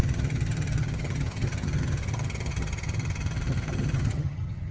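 Northern diesel multiple unit pulling away down the line, its engine running, under a gusty low rumble of wind on the microphone. A high hiss drops away about four seconds in.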